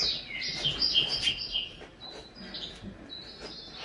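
Miniature schnauzer puppies squeaking and whining in short, high-pitched chirps. The calls are thick in the first two seconds, then thin out to a few fainter ones.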